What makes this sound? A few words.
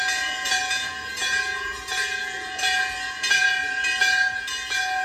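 bell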